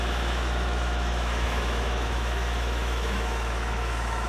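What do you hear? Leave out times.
A 35-horsepower Kioti compact tractor's diesel engine runs steadily at an even low pitch while the tractor shifts its front loader.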